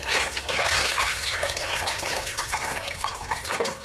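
Bathwater splashing and water pouring out of a plastic toy boat as it is lifted and tipped to empty it.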